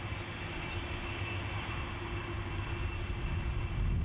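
The Rolls-Royce RB211 turbofans of a Qantas Boeing 747-400 running on the runway: a loud, steady low rumble with a steady high whine over it, getting a little louder near the end.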